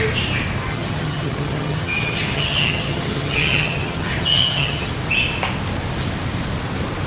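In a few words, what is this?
bird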